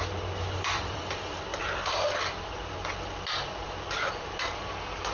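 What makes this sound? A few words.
spoon and pot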